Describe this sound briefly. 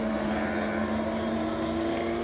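Dwarf race cars running laps on a dirt oval, several engines at once, their pitch slowly rising and falling as they accelerate and back off.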